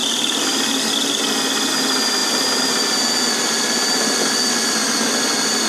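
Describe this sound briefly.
Cordless drill running against an aluminium headsail furler foil.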